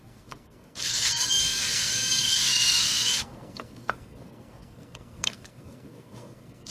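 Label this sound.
power saw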